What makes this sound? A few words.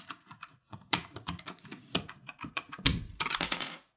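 mechanical keyboard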